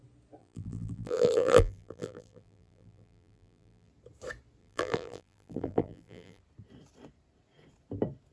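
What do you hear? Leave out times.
Fast typing on a Logitech K380 keyboard in three bursts of dense key clicks with short pauses between them.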